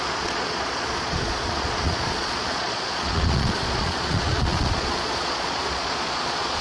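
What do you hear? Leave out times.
Heavy rain pouring steadily: a dense, even hiss of rainfall and running water.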